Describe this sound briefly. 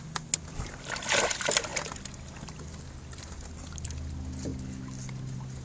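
Water splashing and trickling against a kayak.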